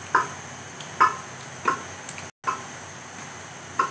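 About six short knocks of a wooden spoon against the rim of an aluminium cooking pot as shredded chicken is knocked off into thick haleem, over a steady low hum.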